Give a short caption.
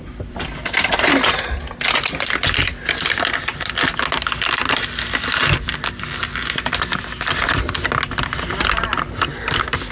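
Crinkling and rustling of a plastic makeup-wipe packet being opened and handled.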